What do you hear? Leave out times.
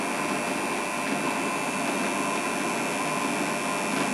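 Bench drill press motor running steadily as the bit bores into a leather-covered scabbard held in a vise.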